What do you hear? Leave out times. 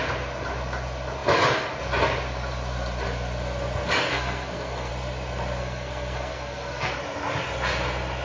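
Diesel engines of heavy land-clearing equipment, an excavator among them, running steadily at a distance.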